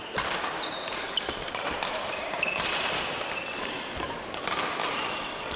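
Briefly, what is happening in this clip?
Badminton play in a sports hall: sharp hits of rackets on the shuttlecock.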